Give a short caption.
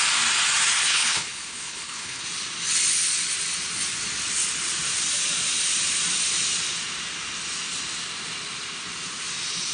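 Class 298 narrow-gauge steam locomotive hissing loudly with steam as it moves off with its train.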